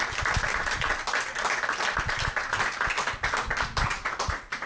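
Audience applauding: many hands clapping quickly and densely, fading out near the end.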